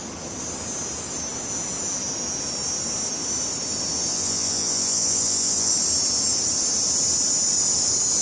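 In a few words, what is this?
insects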